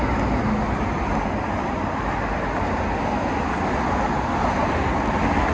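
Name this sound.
road traffic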